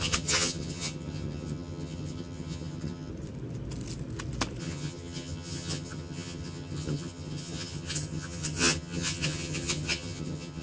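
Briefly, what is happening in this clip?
Clear plastic wrapping around CD jewel cases crinkling and tearing in irregular bursts as it is cut and pulled off, over a steady low background hum.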